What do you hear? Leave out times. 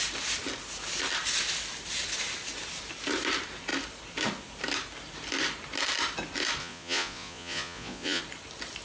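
Close-up eating sounds of a man eating rice and kare-kare with his hands: chewing and mouth smacks in short, irregular clicks.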